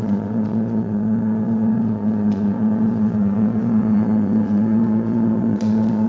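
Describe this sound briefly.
Layered bowed double basses holding a dense, steady low drone of several sustained pitches, its loudness gently wavering as the tones beat against one another.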